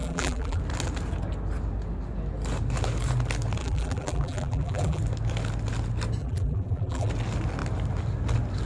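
Plastic chip bag of hot Cheetos crinkling and crackling as it is handled. A steady low hum sets in about two and a half seconds in.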